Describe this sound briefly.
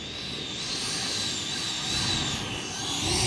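The 90 mm electric ducted fan of an E-flite Viper RC jet, driven by an 8S motor, whining under partial throttle on a crow-flaps landing approach.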